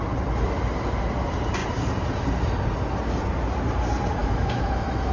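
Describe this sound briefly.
E231 series electric train heard from inside: a steady rumble of the running gear with a thin traction-motor whine that slowly falls in pitch as the train slows.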